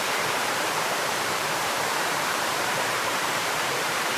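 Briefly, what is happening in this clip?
Steady rushing of a waterfall plunging into a pool.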